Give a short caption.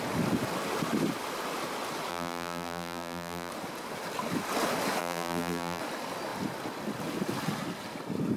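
Ocean waves washing ashore.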